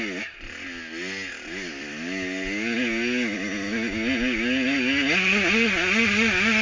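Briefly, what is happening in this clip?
Dirt bike engine being ridden hard, its pitch wavering up and down as the throttle is worked.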